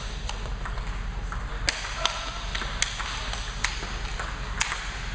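Table tennis ball being struck back and forth in a rally: sharp, irregularly spaced clicks of the ball off the bats and table, over a steady low rumble.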